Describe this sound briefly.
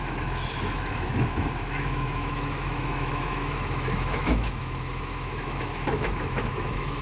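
Automated side-loader garbage truck's diesel engine running, revving up and back down several times as it drives the hydraulic lifting arm, with sharp knocks of bins being gripped, tipped and set down.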